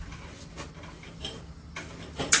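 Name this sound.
hand tools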